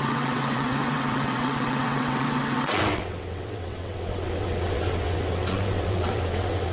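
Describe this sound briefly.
Window air conditioner running with a steady hum.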